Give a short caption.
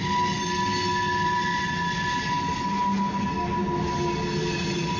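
Railcars of a CSX maintenance-of-way freight train rolling past with a steady low rumble, their wheels squealing in steady high tones as they come off the curved leg of a wye.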